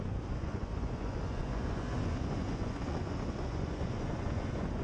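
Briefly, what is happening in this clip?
Sports motorcycle engine at speed, heard from an onboard camera, its note rising and falling as it is ridden through the gears, under heavy wind rush on the microphone.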